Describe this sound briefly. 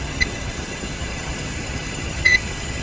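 Handheld toy RC transmitter beeping as it is switched on.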